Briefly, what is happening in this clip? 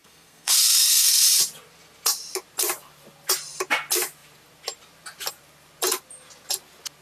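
Nozzle vacuum sealer's machinery.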